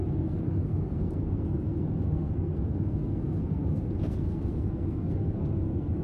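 Steady low rumble of a Boeing 787 airliner's cabin in cruise: engine and airflow noise heard from inside the economy cabin.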